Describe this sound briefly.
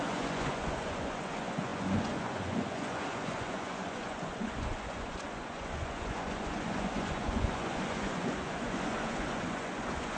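Sea waves washing and breaking around rocks at the foot of a rocky shore: a steady surf hiss that swells and eases.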